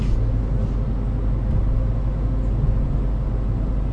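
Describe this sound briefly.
Cabin noise of an Ivolga (EG2Tv) electric commuter train rolling along a station platform: a steady low motor hum and rumble.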